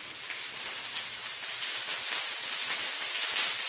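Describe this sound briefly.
Sliced onions, cabbage and red bell peppers sizzling in oil on a round electric grill pan: a steady crackling hiss.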